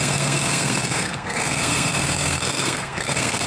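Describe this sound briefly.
Electric food chopper (hachoir) with a stainless steel bowl, run in repeated pulses to chop fresh parsley.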